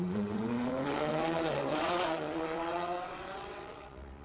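Ferrari 458 Italia's V8, fitted with what its filmer takes for a non-stock exhaust, accelerating hard with the pitch climbing steeply. It dips briefly at an upshift just under two seconds in, climbs again, then fades as the car pulls away.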